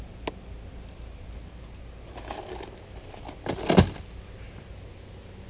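Clear plastic tackle box of loose hooks being handled: small clicks and rattles, a clatter about two seconds in, and a solid knock about three and a half seconds in as the box is set down in the boat. A short thump just before the end.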